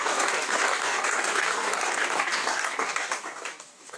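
Audience applauding, a dense patter of many hands clapping that dies away about three and a half seconds in.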